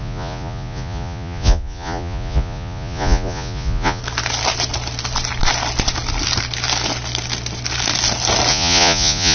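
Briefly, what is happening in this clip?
Plastic shrink wrap on a Blu-ray case crinkling and tearing as it is slit with a pocketknife and peeled away, with a few sharp clicks and knocks from the case being handled.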